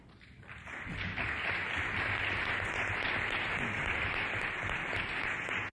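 Audience applauding, swelling in about half a second in and cut off suddenly near the end.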